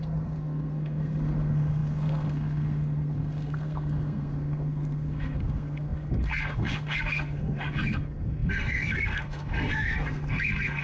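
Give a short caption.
Spinning reel being cranked as a porgy is fought up to a kayak.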